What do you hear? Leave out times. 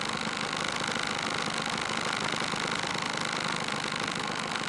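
Several two-stroke scooter engines idling together, a steady, unbroken running sound.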